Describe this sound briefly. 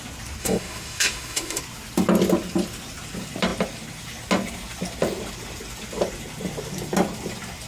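Irregular clicks and knocks of metal and plastic as the quick-connect coupler of an air-conditioning charging hose is handled and pushed onto the A/C service port, over a faint steady low hum.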